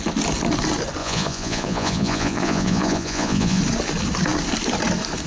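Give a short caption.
Kona mountain bike rolling along a dirt forest trail: tyres crunching over leaf litter and twigs, with frequent irregular clicks and rattles from the bike.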